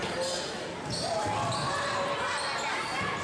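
A basketball being dribbled on a hardwood gym floor, with voices calling out and the echo of a large gym.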